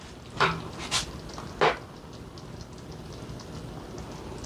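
A serving spoon knocking and scraping against cookware as gnocchi in tomato sauce is scooped out, three sharp knocks in the first two seconds, over a low steady hum.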